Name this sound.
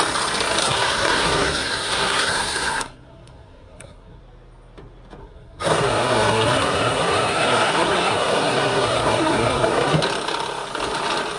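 power drill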